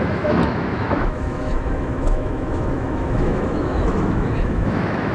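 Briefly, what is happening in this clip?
Loud, steady rumble of heavy traffic crossing the bridge overhead, with faint voices underneath.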